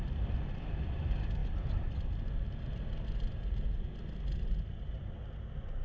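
Motorcycle on the move: a steady low rumble of engine and road noise, with wind buffeting the microphone.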